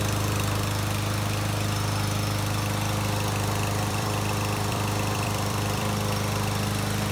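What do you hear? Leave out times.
Briggs & Stratton engine of a new Troy-Bilt TB110 push mower starting on the first pull, its first start with fresh oil and fuel.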